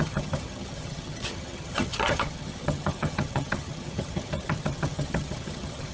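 Foam sponge dauber tapping paint onto a wooden cutout: faint, quick light taps in short runs, a few a second.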